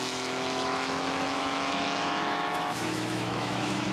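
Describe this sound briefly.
Several historic racing cars driving past one after another at speed. Their engine notes overlap, rising under throttle and dropping sharply in pitch several times with gear changes.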